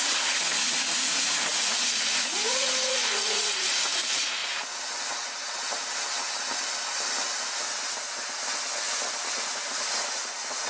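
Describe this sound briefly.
Ground Bloom Deluxe 200-gram fireworks fountain spraying sparks with a loud, steady hiss, thick with sharp crackles through the first part.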